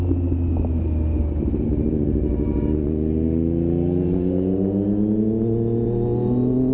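Motorcycle engines under way: a steady low engine hum, with an engine climbing steadily in pitch over about four seconds as it accelerates, dropping back just before the end.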